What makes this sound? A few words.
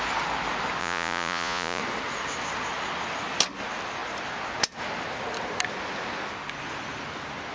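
traffic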